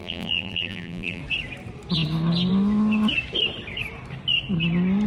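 A cat growling twice while guarding food: two drawn-out low moans, each about a second long and rising in pitch. Small birds chirp rapidly in the background throughout.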